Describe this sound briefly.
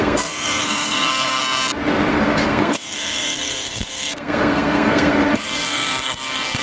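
AC TIG welding arc on cast aluminium, run at about 250 amps with a 125 Hz AC frequency, giving a steady buzzing hiss.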